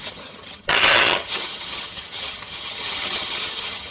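Clear plastic bag rustling and crinkling as an all-metal slingshot is pulled out of it, with one sharp metallic clink about a second in.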